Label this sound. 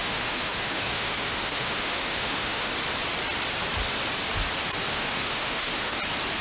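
radio static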